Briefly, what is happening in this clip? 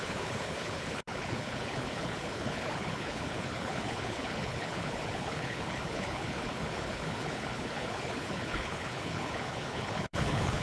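Mountain stream running full after rain, water rushing and splashing over rocks in small cascades: a steady rush.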